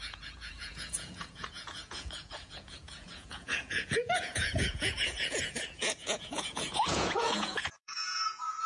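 A person laughing in short repeated bursts, louder from about halfway through, with a loud outburst shortly before the sound cuts off.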